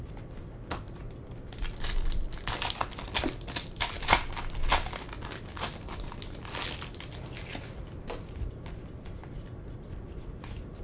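Foil wrapper of a Panini Contenders hockey card pack crinkling and tearing as it is opened by hand, densest from about one to five seconds in, then lighter, scattered crinkles.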